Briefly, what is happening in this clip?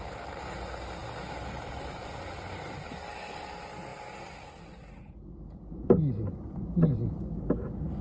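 Saker mini cordless electric chainsaw running steadily as it cuts through a dead branch, its motor giving a constant whine.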